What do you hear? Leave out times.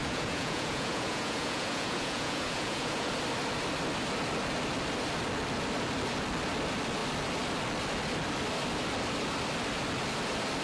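Kerala temple-festival fireworks (vedikkettu) going off in a continuous dense barrage of firecrackers and aerial shells. The bangs run together into one steady, very loud wall of noise with no gaps, loud enough to overload the phone's microphone.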